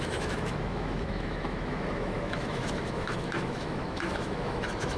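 Small stiff brush scrubbing a circuit board: a steady scratchy hiss with scattered light clicks.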